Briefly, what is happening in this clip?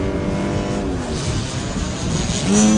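Radio-controlled Pitts Special biplane flying overhead on a Turnigy Rotomax 50cc electric brushless motor: a pitched propeller-and-motor whine that rises and falls several times with throttle.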